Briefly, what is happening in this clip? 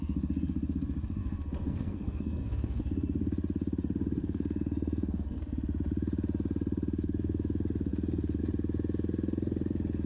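Single-cylinder four-stroke Honda XR dirt bike engine running under way along a rough dirt trail, heard from the rider's seat.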